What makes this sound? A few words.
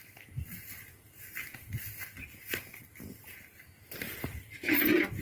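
footsteps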